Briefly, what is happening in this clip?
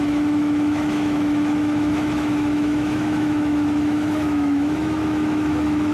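Harsco 6700SJ2 track tamper's diesel power unit and hydraulics running hard with a strong, steady drone. The pitch sags briefly several times.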